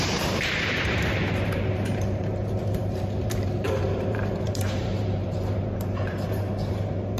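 A single shot from a bullpup PCP air rifle: a sharp crack, a second sharp knock about half a second later, then a hissing tail that fades over about a second. A few faint clicks follow over a steady low hum.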